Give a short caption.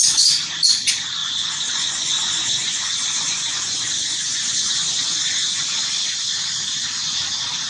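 Steady, high-pitched chorus of forest insects.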